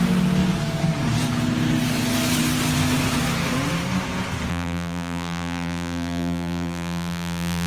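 Small Daihatsu kei race car at full throttle, its engine note climbing and dropping back several times as it shifts up. The tyres hiss as they throw spray through standing water on the flooded track, loudest about two seconds in and again near the end.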